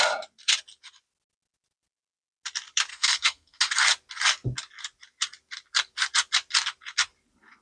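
Fully 3D-printed PLA Rubik's cube having its layers twisted by hand: a quick, uneven series of plastic clicks beginning after a short pause, with one low knock in the middle. The printed layers are still rough and not yet worn in.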